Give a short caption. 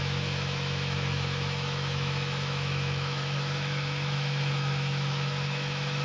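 Electric saw running steadily as it cuts the sink opening through a newly installed countertop, a loud, even motor hum with cutting noise over it.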